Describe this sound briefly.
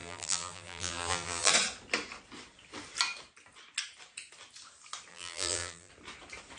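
People eating close to the microphone: irregular wet chewing and lip-smacking, with occasional light clicks of spoons and chopsticks against bowls.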